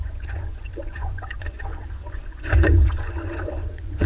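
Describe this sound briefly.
Seawater lapping and slapping against a standup paddleboard under way, over a low steady rumble.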